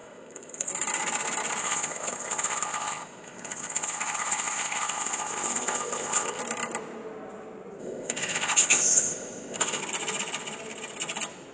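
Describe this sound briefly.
Gouge cutting a spinning wooden blank on a wood lathe.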